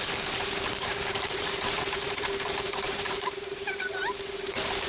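Sliced onions sizzling and crackling in hot oil with mustard seeds in a steel pan as a spoon stirs them. The sizzle dies down for about a second around three and a half seconds in, then picks up again.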